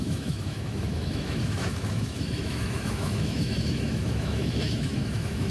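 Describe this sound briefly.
CN mixed freight train's cars (boxcars, tank cars, covered hoppers) rolling past: a steady low rumble of wheels on rail with clickety-clack, heard from inside a vehicle.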